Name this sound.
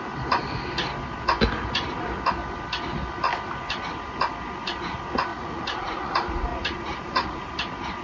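ticking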